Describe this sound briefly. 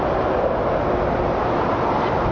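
Steady motorway traffic noise: the tyres and engines of lorries and cars passing in several lanes blend into a continuous wash of sound.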